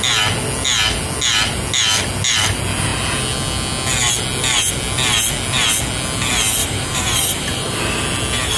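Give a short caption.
Electric nail file (e-file drill) running.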